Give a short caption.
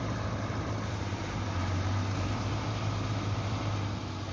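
Diesel tractor engines running hard under load, the revs swelling and easing several times, as a tractor bogged in loose sand strains to pull free and fails.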